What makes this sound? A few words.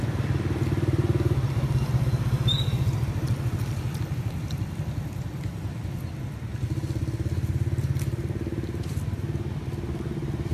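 engine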